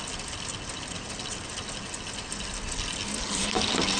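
K'nex model engine turned by a small solar-powered electric motor, its plastic gears, camshafts and pistons running with a steady whir and a faint hum. Two sharp knocks come near the end.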